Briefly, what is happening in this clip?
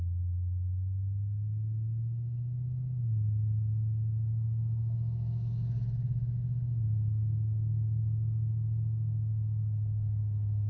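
1972 Pontiac Grand Prix's V8 engine running while cruising, heard from inside the car with the roof open: a steady low drone with road noise.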